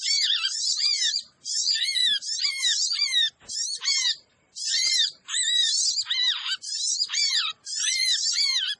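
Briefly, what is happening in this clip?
Olive-backed sunbird (sogok ontong) lure calls: rapid, high chirps and chattering notes packed into dense runs with brief breaks, a noisy, agitated calling played to draw wild sunbirds down.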